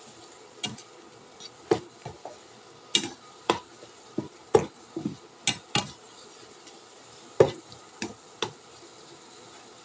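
Shrimp and vegetables simmering in sauce in a frying pan on an induction cooktop, with about a dozen sharp, irregular pops and crackles over a faint steady background; the pops stop near the end.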